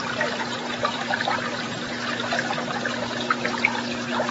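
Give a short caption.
Water trickling and splashing into a garden koi pond, a steady patter of small drips and splashes over a low, steady hum.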